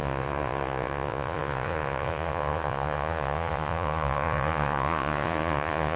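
Airbus A319 airliner's jet engines running steadily on the ground: a constant rushing hum that grows slightly louder about four and a half seconds in.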